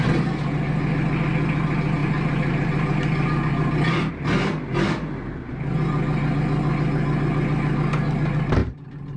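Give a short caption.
Jeep XJ 2.5 turbodiesel idling loud, with no exhaust fitted so the gas comes straight out of the manifold, which makes it sound a bit demented.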